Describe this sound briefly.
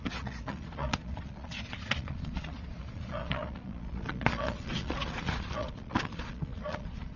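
Cardboard album box and paper inserts handled on bubble wrap: rustling, sliding and light taps over a steady low hum. Short, repeated high yelps sound in the background.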